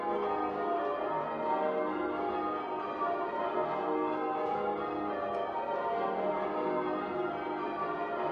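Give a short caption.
A ring of church bells being change-rung by hand ropes, the bells striking one after another in a steady unbroken sequence, heard from the ringing room below.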